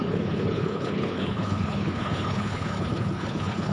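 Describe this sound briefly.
Motorcycle engine running while riding along a busy street, with wind and traffic noise.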